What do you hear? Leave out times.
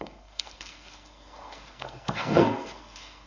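Festool plunge-cut track saw running along its guide rail and cutting through the edge of a wooden panel.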